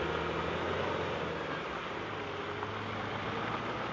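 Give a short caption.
Volvo FH tipper truck with a drawbar trailer, its diesel engine running as it drives off along the road.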